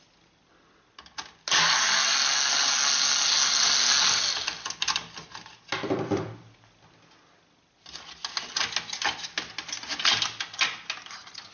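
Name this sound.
electric screwdriver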